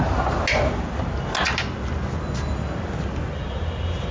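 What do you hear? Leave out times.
Steel roller tool cabinet drawers and bagged tools being handled: several sharp clacks and knocks.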